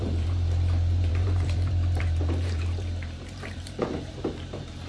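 Bathwater splashing and pouring as a small plastic cup is dipped and tipped in a bubble bath, with a few sharper splashes near the end. A steady low hum runs underneath and eases off after about three seconds.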